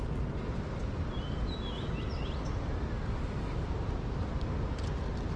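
Birds chirping a few quick notes about one and a half seconds in and giving one short rising call near the end, over a steady low outdoor rumble with faint scattered ticks.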